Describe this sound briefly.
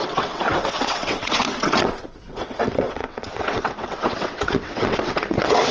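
Packing tape being peeled and torn off a cardboard shipping box, with cardboard and paper crinkling and crackling.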